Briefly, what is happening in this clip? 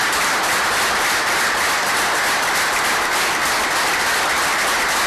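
Small audience of a few dozen people applauding steadily.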